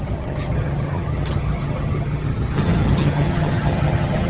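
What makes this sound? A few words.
background rumble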